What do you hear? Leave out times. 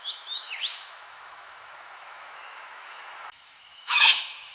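Wattlebird calling: a quick run of short, sharply rising notes.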